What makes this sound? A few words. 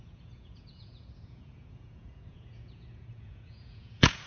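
air pistol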